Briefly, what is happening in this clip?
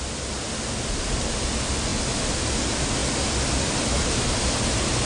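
A waterfall pouring into its plunge pool: a steady, even rush of falling water.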